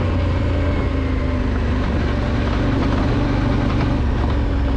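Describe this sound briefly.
Adventure motorcycle's engine running at moderate speed on a dirt track, its pitch rising and falling gently with the throttle, over a continuous rush of wind and tyre noise.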